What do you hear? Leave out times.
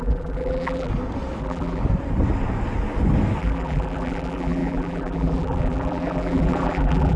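City street traffic: vehicle engines running and passing over a continuous low rumble.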